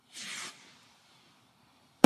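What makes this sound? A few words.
firework rocket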